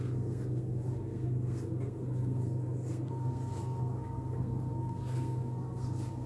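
Steady low hum of a running motor or appliance, with faint light clicks. A thin high tone joins in about three seconds in and holds steady.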